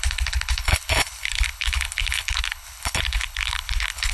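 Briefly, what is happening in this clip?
Typing on a Megalodon Volador 75 gasket-mount mechanical keyboard.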